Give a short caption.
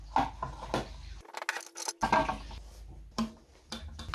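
Irregular clicks, taps and knocks of hard plastic and metal parts being handled and fitted together: a plastic mudguard being put against a scooter's metal front fork and worked with a screwdriver.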